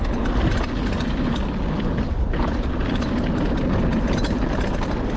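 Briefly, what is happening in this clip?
Wind rushing over the microphone and tyres rolling on the trail as a full-suspension mountain bike descends at speed, with frequent sharp clicks and rattles from the bike over bumps.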